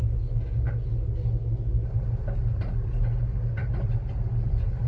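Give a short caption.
Steady low rumble inside a moving Teleférico de Madrid cable car cabin, with scattered light clicks and knocks.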